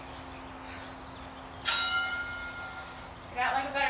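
A single bell-like chime rings out about two seconds in and fades over about a second and a half.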